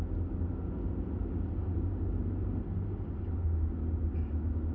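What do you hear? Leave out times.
Car driving at motorway speed.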